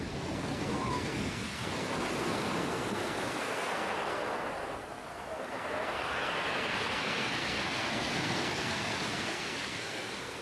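Surf breaking on a pebble beach and washing up the shore, a continuous rush of water that eases briefly and then swells as a bigger wave surges in about six seconds in.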